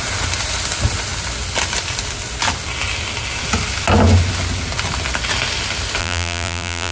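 Zucchini sizzling in olive oil in a frying pan, a steady hiss, with a few sharp clicks, the loudest about three and a half seconds in.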